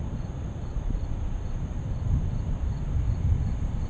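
Distant thunder rolling as an uneven low rumble, with crickets chirping faintly and regularly, about twice a second, behind it.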